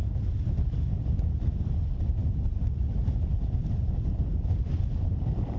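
Steady wind buffeting the microphone aboard a moving ferry: a loud, low, fluttering rumble with no clear engine tone or single events.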